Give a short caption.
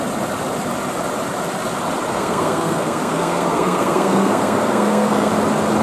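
Tobu 800 series electric train standing idle, its on-board equipment giving a steady hum and hiss that slowly grows louder.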